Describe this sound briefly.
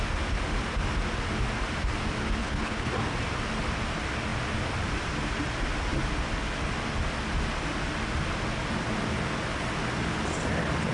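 Steady background hiss of room noise, with faint rustling of a paintbrush working oil paint on a canvas.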